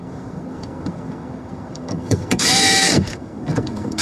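Cordless drill-driver driving the Phillips screws that hold a car radio into the dash: two short runs of motor whine, each about half a second, about a second and a half apart, with a few light clicks between them.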